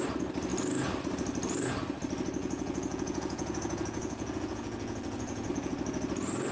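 A KTM LC4 660 single-cylinder four-stroke engine, running on a programmable Ignitech tuning CDI, catches abruptly and fires up. It gets three quick throttle blips, settles into an even idle, and is blipped twice more near the end.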